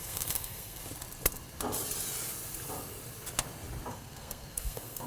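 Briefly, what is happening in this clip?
Bell peppers sizzling faintly on a hot barbecue grill, with a few sharp clicks of metal tongs against the peppers and grate as they are turned.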